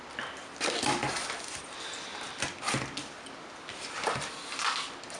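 Hands handling a smartphone and a plastic selfie-stick phone clamp on a table: scattered light knocks, clicks and rustles, the loudest about half a second in.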